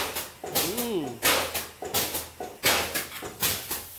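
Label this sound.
spray machine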